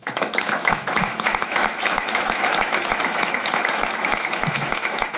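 Audience applauding, starting a moment in and going on steadily, with a few individual louder claps standing out.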